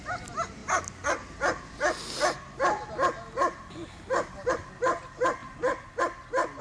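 Dog barking in a fast, even rhythm, some twenty barks at about two and a half a second. The dog is held back on its collar during bite-work training, barking at the decoy facing it.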